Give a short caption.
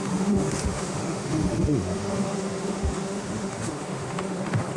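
A swarm of wild honey bees buzzing steadily around a honeycomb being harvested.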